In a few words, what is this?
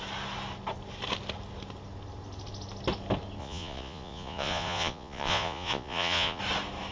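squeegee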